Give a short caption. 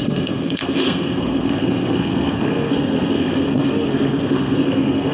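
A bass boat's electric trolling motor humming steadily as the boat creeps along the bank.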